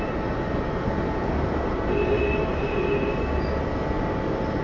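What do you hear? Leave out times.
Steady droning roar of fertilizer-plant machinery.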